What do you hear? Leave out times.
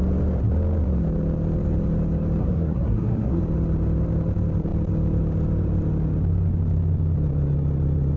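Yamaha MT-07's parallel-twin engine running under way, its note rising and dropping back several times as the throttle and gears change.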